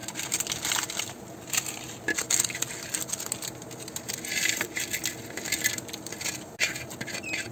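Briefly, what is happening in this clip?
Small plastic seasoning sachets crinkling and rustling as they are handled and torn open, with scattered light scrapes and clicks, in irregular patches.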